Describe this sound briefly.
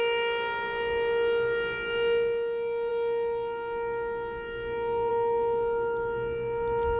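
A steady, unwavering tone with a row of overtones, like a held horn note, running all the way through: a fault on the recording that the angler calls insane.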